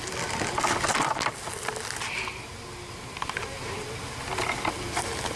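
Wooden hive bottom board clattering as it is slid back into place under a Japanese honeybee box hive, with a cluster of knocks about half a second in and a few lighter ticks later. Bees buzz faintly around the hive entrance throughout.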